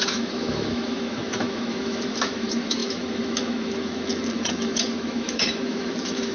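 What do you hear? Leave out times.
Scattered metal clinks and clicks of locking pliers and a small welded steel part being handled on a steel workbench.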